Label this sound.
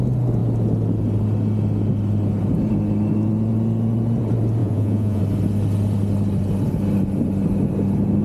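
motorcycle engine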